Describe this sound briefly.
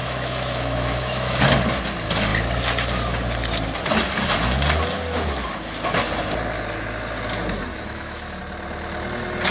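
Skid steer engine running under load, its pitch rising and falling, while wooden house framing cracks, splinters and crashes down under the machine in many sharp, irregular breaks.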